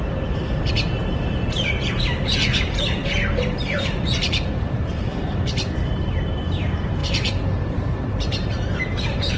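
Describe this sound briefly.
Common myna calling.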